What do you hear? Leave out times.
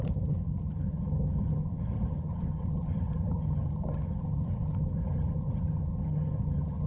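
Steady loud low rumble of riding noise on a bicycle in an off-road race: wind buffeting the camera's microphone together with tyre and bike rattle, unbroken throughout.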